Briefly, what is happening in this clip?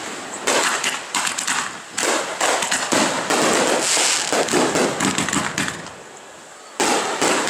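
Aerial fireworks bursting overhead in quick succession: a dense run of bangs and crackling.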